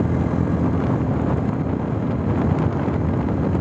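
Jawa 42 motorcycle's single-cylinder engine running steadily at cruising speed, nearly buried under heavy wind rush on the microphone.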